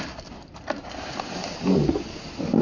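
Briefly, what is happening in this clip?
Cardboard bicycle box and its packing being handled: rustling and scraping of cardboard, with several knocks.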